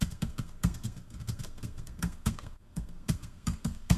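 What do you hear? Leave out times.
Typing on a computer keyboard.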